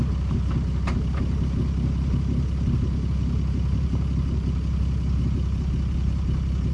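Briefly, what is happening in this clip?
Off-road 4x4 vehicle engine idling steadily at an even pitch, with a few faint clicks or knocks now and then.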